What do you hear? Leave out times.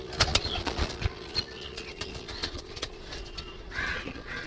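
Flock of domestic pigeons feeding on grain on a loft floor: cooing, with many quick, sharp clicks of pecking and bursts of wing-flapping.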